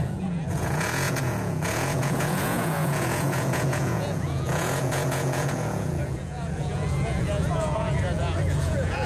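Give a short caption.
Rock buggy's engine revving hard at high, wavering revs while its tyres spin in a tug of war.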